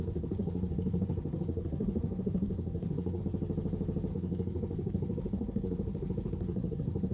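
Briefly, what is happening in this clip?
Freshly rebuilt Kawasaki Brute Force ATV engine running for the first time, idling steadily at an even speed.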